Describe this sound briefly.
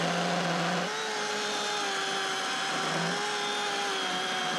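Milwaukee M18 Fuel brushless cordless chainsaw cutting through a log, its electric whine sagging in pitch and recovering again and again as the chain bites under load.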